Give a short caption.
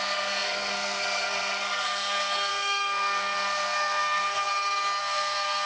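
Multi-spindle CNC wood router running, its spindles whining steadily at high speed as the router bits cut into wooden blanks turning on rotary axes.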